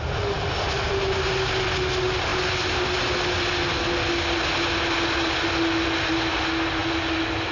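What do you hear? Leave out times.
Airbus A330-200 jet landing. Its engines whine in a falling pitch on approach.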